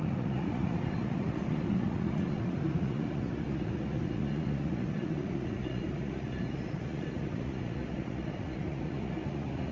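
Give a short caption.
NJ Transit multilevel coaches rolling past a platform, a steady rumble of wheels on rail.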